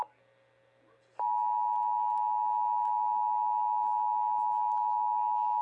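Emergency Alert System attention signal, a loud steady two-tone alarm tone, relayed by an EAS decoder receiving a tornado warning. It breaks off just after the start for about a second of faint quiet, then resumes and holds steady.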